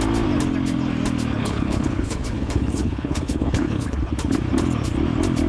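Dirt bike engine running under throttle, its pitch rising and falling over about the first second and a half, then settling into a low, pulsing chug.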